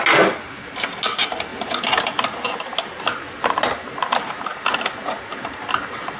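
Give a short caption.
Handling noise from a sheet-metal motor housing being fitted into a toy slot machine's frame by hand: scattered light clicks and metallic taps.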